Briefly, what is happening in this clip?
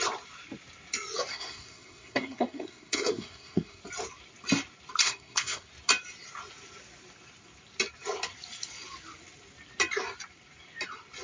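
Metal spatula scraping and knocking irregularly against a metal kadai as meat is stirred and dry-fried in its spices over a wood fire, with light sizzling between the strokes: the kosha stage, before water is added.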